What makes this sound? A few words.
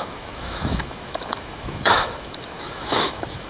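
footsteps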